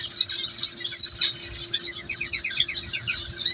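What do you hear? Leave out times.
Canaries chirping and twittering almost without pause, many rapid high-pitched notes and short trills.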